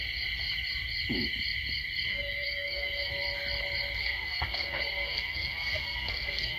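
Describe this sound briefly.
Night insects chirping.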